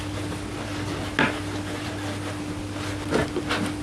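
A whisk stirring flour into a wet dough mixture in a plastic bowl, with one sharp knock against the bowl about a third of the way in and a few softer knocks near the end, over a steady low hum.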